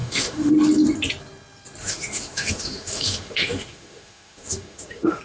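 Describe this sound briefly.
Kitchen tap running into a stainless steel sink while green vegetables are rinsed under it by hand.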